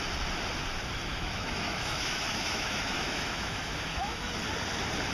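Small waves washing onto a sandy beach, a steady surf hiss that swells about halfway through.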